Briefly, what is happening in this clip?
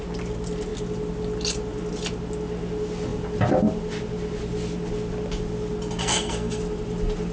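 Light clinks and scrapes of kitchen utensils against glass and ceramic bowls while the chicken is seasoned, over a steady low electrical hum.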